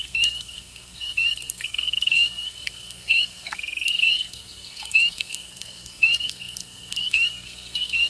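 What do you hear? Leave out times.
Frogs calling in chorus.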